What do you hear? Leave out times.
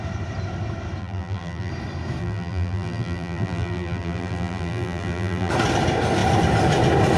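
Bangladesh Railway intercity express running through a station on broad-gauge track. Its diesel locomotive grows steadily louder on the approach.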